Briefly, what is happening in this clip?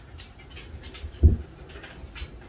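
Lesser goldfinch pecking at seed on a clear plastic window feeder.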